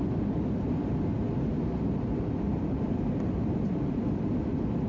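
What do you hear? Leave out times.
Steady cabin noise inside an Airbus A320 airliner descending on approach: the jet engines and the airflow over the fuselage make a low, even rush.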